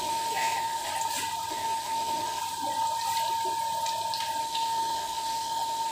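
Breaded chicken goujons frying in a pan over a gas burner: a faint, steady sizzle with scattered small crackles. A thin, steady whine runs underneath.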